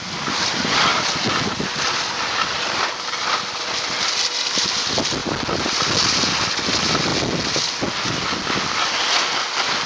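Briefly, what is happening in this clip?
Steady rushing of wind on the microphone of a camera carried by a skier moving down the slope, mixed with the hiss and scrape of skis sliding over hard-packed snow.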